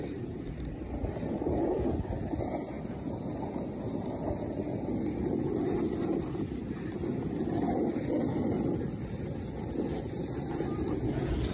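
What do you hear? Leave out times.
Snowboard sliding down a groomed slope: a continuous scraping rush of the board on the snow that swells and fades with the turns, with wind buffeting the microphone.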